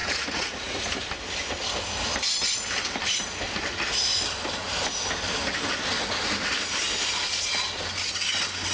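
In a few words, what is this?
train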